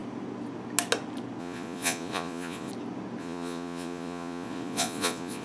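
Metal ladle stirring red beans in a slow cooker's crock, knocking against the crock in three pairs of sharp clinks, over a steady low hum.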